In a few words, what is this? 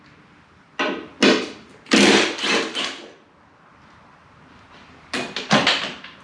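power tool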